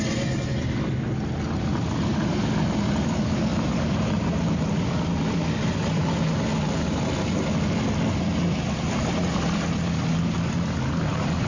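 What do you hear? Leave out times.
Classic American muscle cars and hot rods driving slowly past one after another, their engines idling and revving through the exhaust in a steady, continuous low rumble.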